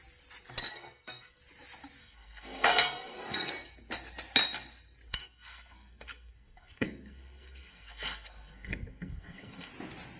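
Metal parts and hand tools clinking and knocking as a road wheel is handled and fitted onto the front hub studs over a newly mounted disc brake rotor. There are scattered single clinks, a scrape about two and a half seconds in, and a duller knock near the end.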